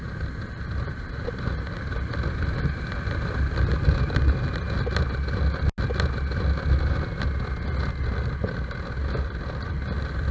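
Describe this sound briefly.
Motorcycle engine running steadily on the move, heard from the rider's seat, with wind rushing over the microphone.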